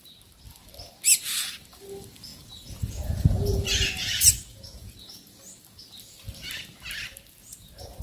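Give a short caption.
A flock of small seed-eating birds at a grain feeder: scattered sharp chirps and chip calls.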